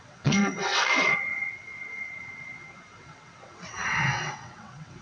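A sharp strike about half a second in, followed by a single bell-like ding that rings out on one high tone for about two seconds. A short, softer noise comes near the end.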